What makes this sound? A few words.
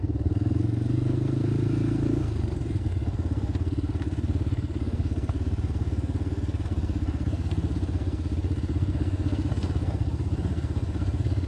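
ATV engine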